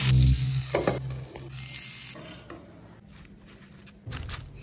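Masala-coated corn cob pieces sizzling in a nonstick pan as a wooden spatula stirs them. The sizzle fades away after about two seconds, and a short noise follows near the end.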